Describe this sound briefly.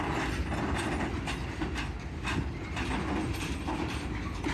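Freight train of sliding-wall covered wagons rolling past: a steady rumble of steel wheels on rail with frequent irregular clicks and clacks.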